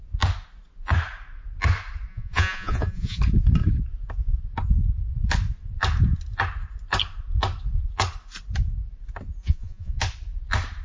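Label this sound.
cracks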